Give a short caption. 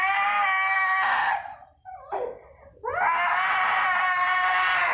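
Toddler crying hard.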